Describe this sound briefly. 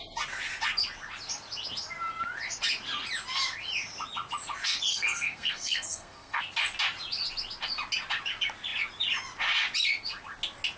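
Male budgerigar warbling: a long, busy stream of chirps, clicks and gliding whistles, which in this bird mixes in mimicked calls of other budgies and starlings and the whistles and water-gurgle sounds of grey parrots.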